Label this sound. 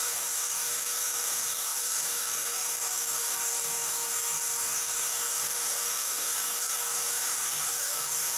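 router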